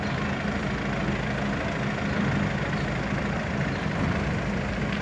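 Mercedes-Benz Vito police van's engine idling with a steady low hum as the van creeps forward, over a haze of street noise.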